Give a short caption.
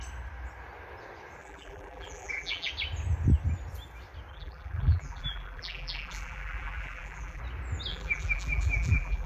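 Several small birds chirping and trilling in short, high calls scattered throughout, over a steady low rumble with a few louder low thumps.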